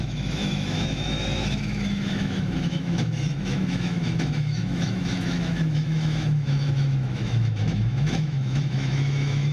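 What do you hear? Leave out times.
Rallycross Supercar engine heard from inside the cockpit while racing, the revs repeatedly climbing and dropping as the car accelerates and slows through the lap.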